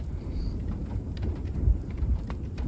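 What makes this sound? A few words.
rain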